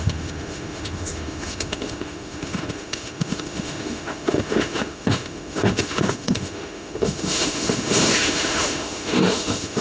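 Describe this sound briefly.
Wood fire crackling and popping inside a clay tandoor.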